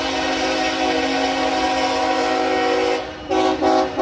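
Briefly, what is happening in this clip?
Air horn of CSX's Chessie heritage locomotive 1973, leading a freight train toward a grade crossing, blowing the crossing signal: long, long, short, long. A quick string of short toots follows.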